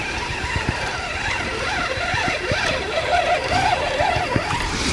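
Spinning reel being cranked to retrieve a wobbler: a wavering gear whine that rises and falls with the cranking speed, over a stream of small mechanical clicks.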